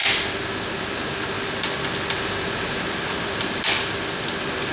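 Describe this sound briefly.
Scattered sharp clicks and taps, about a dozen at irregular intervals, as a laptop's plastic case is worked on with a small screwdriver, over a steady faint hum.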